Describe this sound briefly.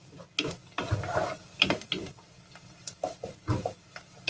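Wooden spoon stirring diced vegetables in oil in a pot, with irregular scrapes and knocks of the spoon against the pot's sides.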